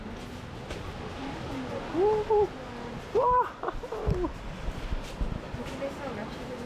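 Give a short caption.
People's voices.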